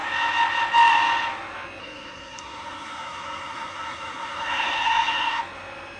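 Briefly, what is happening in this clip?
Turning tool cutting a spinning maple spindle on a wood lathe.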